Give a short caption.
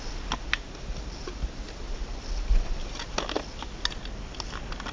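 Light clatter of bowls and plastic food containers being handled and set down on dirt.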